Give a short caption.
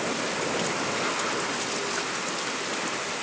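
Steady rain falling.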